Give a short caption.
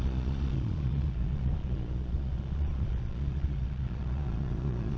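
Motorcycle engine running steadily while riding at low speed, with wind noise on the microphone.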